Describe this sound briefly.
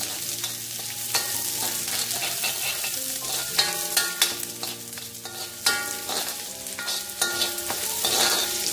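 Chopped onions sizzling in hot mustard oil in a black iron kadai while being browned. A metal spoon stirs them, scraping and clicking against the pan again and again.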